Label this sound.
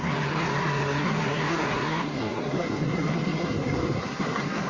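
boat motor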